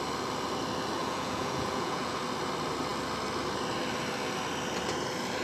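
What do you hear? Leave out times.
Concrete pump running steadily, its engine giving an even drone with a constant hum.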